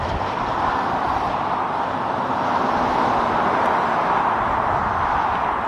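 A Peterbilt front-loader garbage truck driving past at highway speed: steady tyre and engine noise mixed with other passing road traffic, swelling slightly midway.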